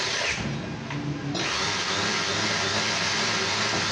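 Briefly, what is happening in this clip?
Angle grinder running under load, spinning a valve-seat cutter in the valve seat of a motorcycle cylinder head: a steady motor whine with a grinding hiss.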